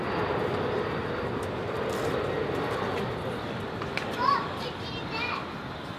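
Steady background noise with a faint hum. Unintelligible distant voices come through, with a few short, high, gliding sounds from about four seconds in and again near the end.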